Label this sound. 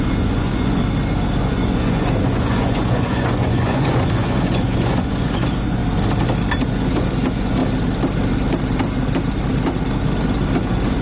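sailboat winch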